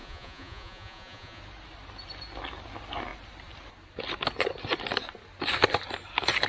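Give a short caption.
Crinkling and rustling of a foil-lined dehydrated meal pouch with a long spoon stirring and scraping inside it.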